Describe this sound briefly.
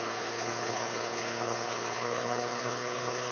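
Portable fire pump's engine running at high, steady revs while it pumps water through the hoses to the nozzles.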